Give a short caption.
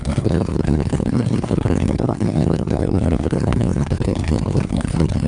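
Class 37 diesel locomotive's English Electric V12 engine running as it hauls the train, heard from an open window just behind it, blended with steady rushing air and wheel-on-rail noise.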